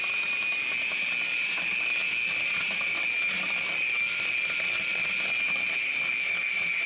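Small electric hand mixer running steadily, its beaters churning thick cookie dough in a glass bowl, with a constant high motor whine.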